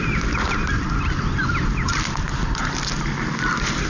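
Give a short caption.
Birds chirping and calling continually in the background, with a few sharp crunches of footsteps on dry, stony gravel ground.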